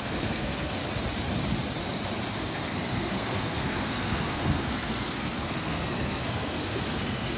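Small waterfall cascading over gritstone rocks, a steady, unbroken rush of water heard close up.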